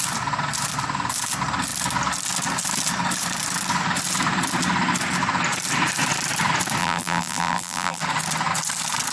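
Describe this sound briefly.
A cicada buzzing and flapping its wings as it spins on its side on concrete.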